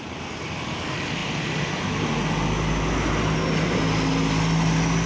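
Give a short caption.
Harapan Jaya intercity coach on a Mercedes-Benz chassis passing close by, its diesel engine giving a steady low hum.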